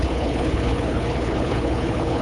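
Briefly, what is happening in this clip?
Radial engine and propeller of a Yak aerobatic trainer droning steadily in cruise flight, heard from inside the cockpit.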